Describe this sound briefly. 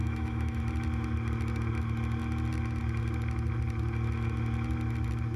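Speedboat engine running steadily at speed, a constant low drone with overtones that hold one pitch throughout.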